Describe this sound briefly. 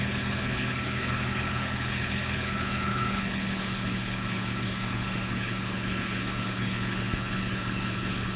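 Rotax 912 iS Sport four-cylinder aero engine and propeller of a light amphibious aircraft droning steadily in flight, heard from inside the cockpit.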